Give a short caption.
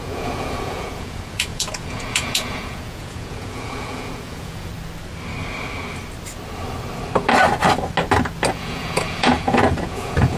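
Handling knocks and clicks of small flashlights being handled and set down on the wooden ledge of a cramped compartment.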